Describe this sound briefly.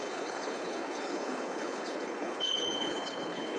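Steady rumble of a passing train.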